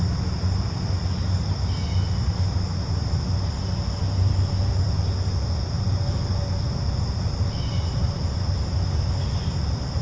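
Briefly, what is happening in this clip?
A steady chorus of crickets trilling, over a low rumble.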